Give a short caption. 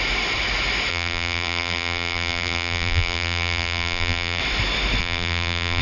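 Steady rushing of a debris-laden flash flood surging through a narrow rock gorge, with a few soft low thumps now and then.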